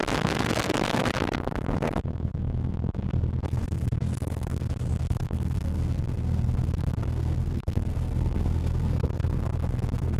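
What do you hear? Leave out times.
Single-engine Cessna's piston engine running at low power, heard inside the cabin during the landing rollout.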